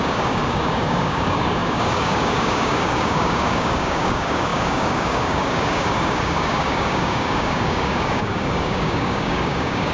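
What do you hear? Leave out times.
Steady roar of breaking ocean surf, an even wash of noise without separate crashes.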